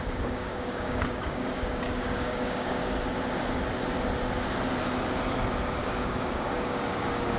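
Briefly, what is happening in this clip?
Excavator's diesel engine running steadily, with a constant whine over the engine noise.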